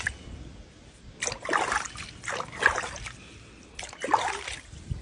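Swimming-pool water splashing and trickling around a wading jaguar, in about four short bursts.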